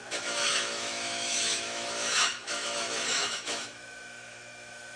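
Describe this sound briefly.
Bench grinder running with a steady motor hum.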